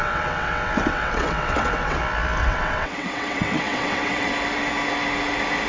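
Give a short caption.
Electric hand mixer whipping cream in a glass jar.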